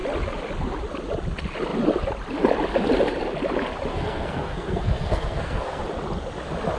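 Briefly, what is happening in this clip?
Small waves lapping and splashing against a muddy reservoir bank in an irregular wash.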